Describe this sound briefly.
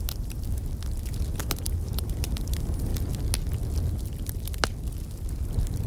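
A steady low rumble with irregular crackles and pops scattered over it.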